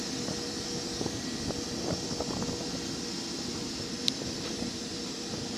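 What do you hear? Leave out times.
Steady mechanical drone of flight-line machinery.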